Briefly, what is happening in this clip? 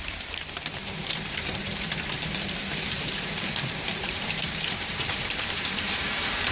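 Steady rain falling on leaves and grass, a dense patter of many separate drop hits.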